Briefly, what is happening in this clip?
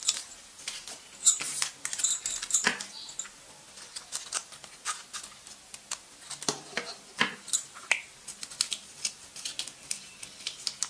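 Irregular small clicks and crinkles of a small plastic tube being handled and squeezed out over a glass baking dish.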